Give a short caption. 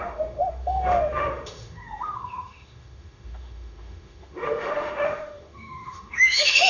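Caged decoy dove cooing in short repeated phrases, in bouts of several calls with pauses between.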